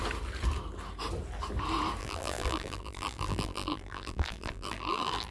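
Panting breaths from a person in a latex rubber fox suit crawling on all fours, with soft thumps of gloved hands and knees on a rug and two sharp clicks about three-quarters of the way through.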